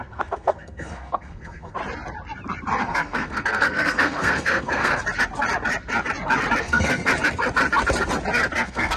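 Chickens squawking in alarm with a flurry of wing-flapping and scuffling on a concrete floor as they are chased. It grows loud and dense about three seconds in.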